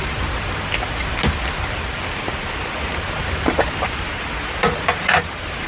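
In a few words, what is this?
plastic container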